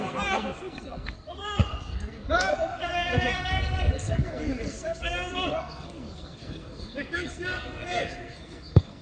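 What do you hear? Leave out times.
Players shouting to each other across an outdoor football pitch, their calls unclear, with a few dull thuds of the football being kicked.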